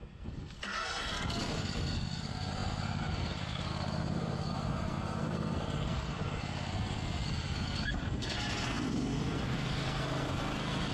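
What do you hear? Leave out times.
EZ Boardwalk 40 bandsaw mill running, its engine under load as the saw head is pushed along a log and the blade cuts.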